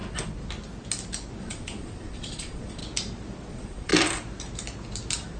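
Small plastic Lego pieces clicking and clattering as they are picked through and handled: a string of light, sharp clicks, with one slightly longer clatter about four seconds in.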